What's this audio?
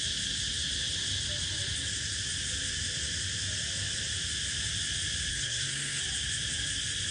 Sound effects > Animals
summer cicada sound